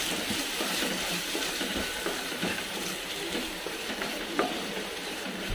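A wooden spatula stirs and scrapes thick ground masala paste around a non-stick kadai, the paste sizzling steadily as it fries in the oil, with a few soft knocks of the spatula on the pan.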